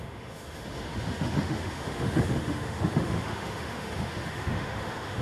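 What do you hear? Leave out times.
Passenger train running at speed, heard from an open coach door: a steady rumble of wheels on the track with wind on the microphone.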